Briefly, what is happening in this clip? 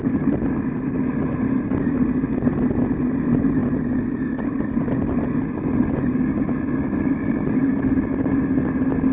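Triumph Tiger 800XC motorcycle's inline three-cylinder engine running steadily as the bike rides along a rutted dirt track.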